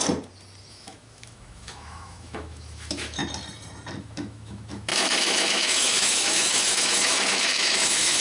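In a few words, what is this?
power tool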